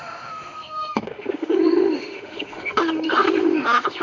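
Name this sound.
poultry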